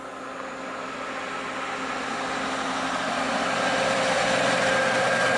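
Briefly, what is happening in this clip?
Diesel locomotive approaching at the head of a freight train of flat wagons, its engine running with a steady hum and whine that grow steadily louder as it nears.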